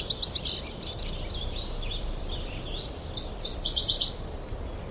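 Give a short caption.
A songbird singing outdoors.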